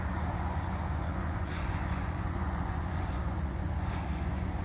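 A motor vehicle engine running steadily with a deep, even hum that cuts off abruptly near the end, leaving much quieter outdoor background.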